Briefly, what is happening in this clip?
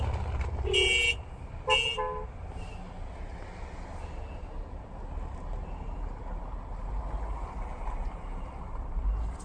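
Old cars driving past in a column, engines running.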